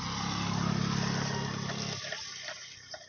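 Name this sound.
passing vehicle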